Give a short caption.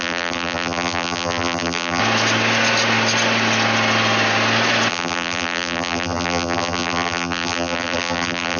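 John Deere 8100 tractor's six-cylinder diesel engine running steadily under load while pulling a disk ripper through the field, heard from inside the cab, with a steady low hum and light rattling throughout.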